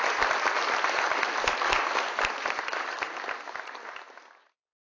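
Audience applauding: many hands clapping in a dense, steady patter that tails off slightly and then cuts off suddenly about four and a half seconds in.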